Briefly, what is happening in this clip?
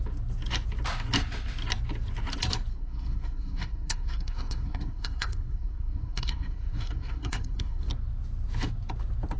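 Socket wrench clicking irregularly as it turns a bolt on the steering-column gear shift lever bracket, many small metallic clicks over a steady low hum.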